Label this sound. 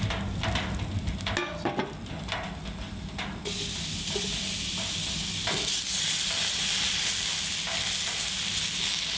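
frying food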